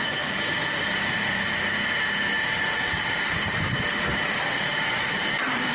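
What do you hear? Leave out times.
Steady machinery noise of a running diesel power plant.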